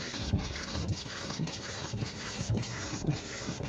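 Automatic 3-ply mask earloop welding machine running: a steady hiss that pulses about twice a second with the machine's cycle.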